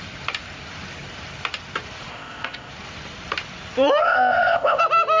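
A few sharp, irregular clicks over a steady hiss, then about four seconds in a loud shout of 'Whoa!' that runs into high, drawn-out laughing shrieks.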